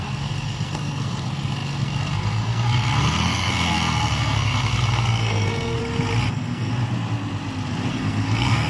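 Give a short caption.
Two diesel tractor engines, a Zetor 12245 and a John Deere 6140R, running under heavy load and revving up and down several times as they strain to free the mud-stuck John Deere and its loaded potato trailers.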